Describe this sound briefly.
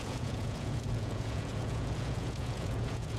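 Pea-size hail and heavy rain drumming on a vehicle's roof and windshield as a dense, steady patter of many small hits, heard from inside the cab over the vehicle's steady low hum.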